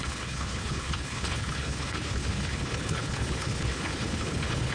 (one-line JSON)
{"title": "Oxnard Beach - Sand running through dredging tube", "date": "2019-03-01 08:00:00", "description": "Dredging ship HR Morris was stationed outside of Oxnard and the outlet pipe was run across the beach. This is the sound of sand and rocks running through the tube.", "latitude": "34.16", "longitude": "-119.23", "altitude": "2", "timezone": "America/Los_Angeles"}